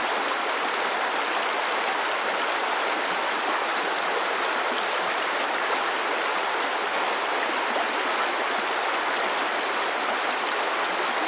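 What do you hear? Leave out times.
Shallow rocky river running steadily over stones, a constant rushing of water. A few faint clicks sit on top of it, and one sharp click comes late on.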